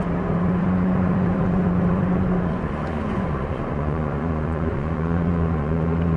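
Car cabin noise while driving: a steady engine and road hum with a low drone that wavers briefly about three seconds in before settling again.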